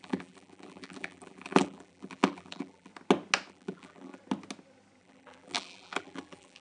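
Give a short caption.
Black plastic housing of a GHD 5.0 hair straightener being handled and worked apart by hand.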